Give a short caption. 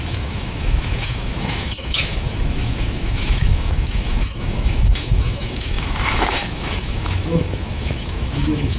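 Light metallic clinks and jingles at irregular moments from metal on a moving Sri Lankan elephant.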